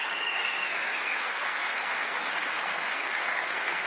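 Large audience applauding in a big hall: dense, steady clapping. A faint high whistle slides slightly down during the first second or so.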